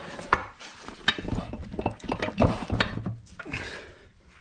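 Handling noise: rustling with a run of light metallic clinks and knocks, as metal parts and the camera are moved around close to the engine. It thins out after about four seconds, with one last sharp knock near the end.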